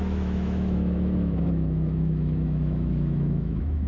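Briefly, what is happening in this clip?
Polaris RZR side-by-side engine running at low trail speed, heard from inside the open cab, its note rising and falling with the throttle.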